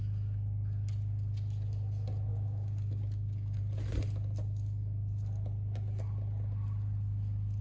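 Light scattered clicks and rustles from caique parrots climbing and pulling at a hanging rope toy with a plastic ball, with one slightly louder knock about three and a half seconds in, over a steady low hum.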